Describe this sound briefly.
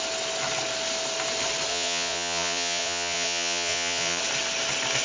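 Shark vacuum running with its crevice tool: a steady rush of air with a constant whine, over a continuous crunchy crackle of foil confetti and sequins being sucked up.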